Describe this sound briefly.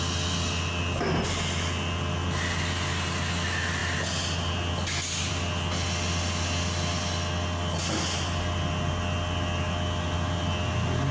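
Biesse Rover B CNC router machining a wood panel: the spindle and cutter run steadily under the dust extraction.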